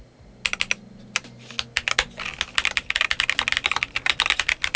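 Typing on a Monsgeek M3W gasket-mounted aluminum TKL mechanical keyboard fitted with Akko Blue switches. A few scattered keystrokes come first, then steady fast typing from about one and a half seconds in.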